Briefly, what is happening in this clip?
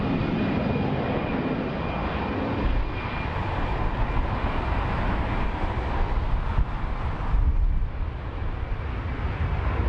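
Airbus A320's CFM56 turbofan engines running with a steady jet rumble and whine as the airliner taxis onto the runway.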